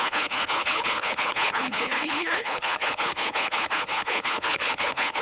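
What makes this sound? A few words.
spirit box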